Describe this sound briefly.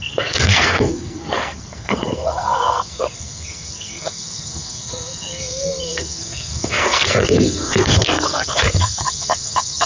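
Domestic hens clucking in short, pitched notes.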